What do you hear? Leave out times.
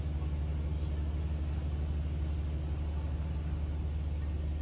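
Single-engine piston light aircraft's engine droning steadily at an even pitch.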